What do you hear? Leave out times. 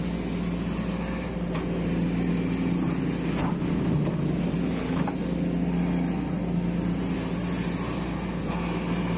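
SANY SY215C excavator's diesel engine running steadily under load while its hydraulics work the boom and bucket digging wet mud.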